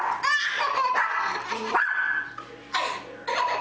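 A small white dog barking several times in short bursts while it jumps about.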